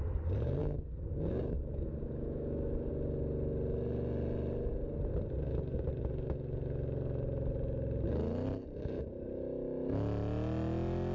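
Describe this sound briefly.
Exhaust of a 2013 Camaro ZL1's supercharged 6.2-litre V8, heard at the tailpipes while driving: revving up and dropping at several gear changes.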